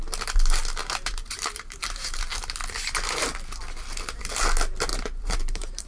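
Foil trading-card pack being crinkled and torn open by hand, an irregular crackling that is loudest about four and a half seconds in.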